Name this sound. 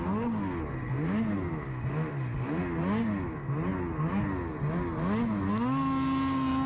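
snowmobile engine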